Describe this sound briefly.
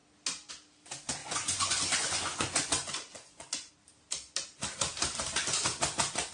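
A crow bathing in a plastic basin of water, beating its wings in the water and splashing in rapid spattering bursts.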